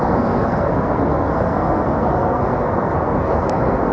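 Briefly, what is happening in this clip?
Airbus A380-841's four Rolls-Royce Trent 970 turbofans at takeoff thrust as the jet climbs away.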